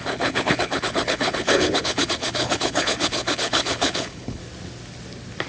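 Colored pencil shading on paper in quick back-and-forth strokes: a faint, rapid scratching of about ten strokes a second. It stops about four seconds in and starts again near the end.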